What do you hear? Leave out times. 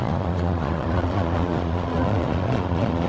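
Steel looping roller coaster train running along its track: a loud, steady rumble.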